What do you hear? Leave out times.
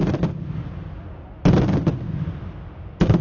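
Daytime fireworks.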